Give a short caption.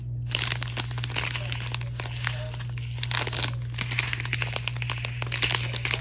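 A strip of thin clear plastic bags holding diamond painting drills crinkling as it is handled, in irregular crackly rustles with a couple of short pauses, over a steady low hum.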